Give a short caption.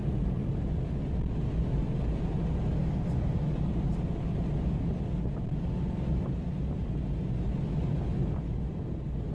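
Car engine heard from inside the cabin, running hard at high revs in third gear over tyre and wind noise.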